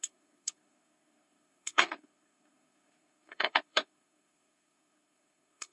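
Computer mouse and keyboard clicking: scattered short clicks in small groups of two or three, the loudest about one and a half seconds in, as a link is selected and copied.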